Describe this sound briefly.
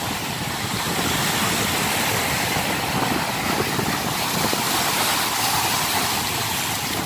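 Bay waves washing and splashing against a rock breakwater.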